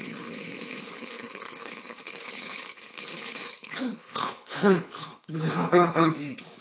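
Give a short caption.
A sleeping man snoring.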